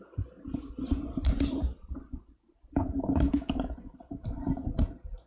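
Handling noise close to the microphone: irregular clicks, knocks and rubbing, in two spells with a short pause about halfway through.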